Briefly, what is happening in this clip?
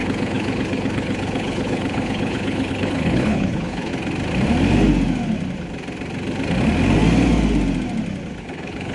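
New Holland Simba 30 mini tractor's three-cylinder 1318 cc diesel engine running.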